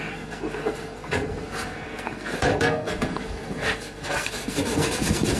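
A steel PC case chassis being handled: a sharp metallic knock about two and a half seconds in and a few lighter taps, then a cloth rubbing against the sheet metal near the end.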